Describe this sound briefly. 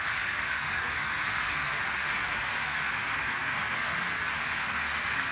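Multi-blade rip saw running steadily, its circular blades spinning and motors humming: a constant whirring hiss over a low hum. The blades are running free, not yet cutting the log.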